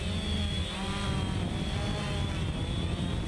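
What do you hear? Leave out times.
DJI Phantom quadcopter's motors and propellers, heard up close from the camera on board in flight: a steady loud buzz with whining tones that waver up and down in pitch.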